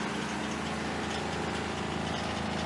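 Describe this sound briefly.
The wood chipper's Perkins 4.2L diesel engine running steadily. Its speed shifts a couple of times.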